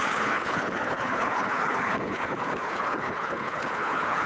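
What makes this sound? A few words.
jet airliner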